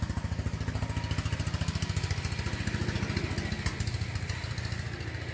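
A sawmill's engine running steadily with a rapid, even chugging pulse, not under any change of load.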